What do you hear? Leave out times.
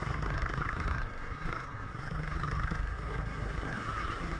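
Racing kart engine running hard on track, its pitch rising and falling as it accelerates and slows for the corners, heard from a helmet-mounted camera, with a steady hiss over it.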